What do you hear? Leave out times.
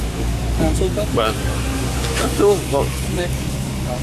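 A steady low engine hum from a nearby idling motor vehicle.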